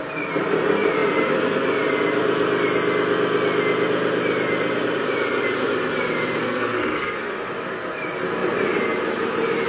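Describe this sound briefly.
Radio-controlled wheel loader and RC monster truck running, their motors and gearing whining steadily and rising and easing as the loader pushes and lifts the truck.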